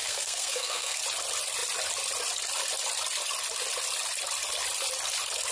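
Water trickling steadily, an even, unbroken splashing.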